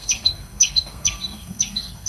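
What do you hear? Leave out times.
A small bird calling from the surrounding trees.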